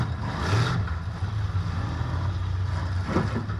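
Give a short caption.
Demolition derby car's swapped-in engine, heard from inside the cockpit, idling and being revved in short blips.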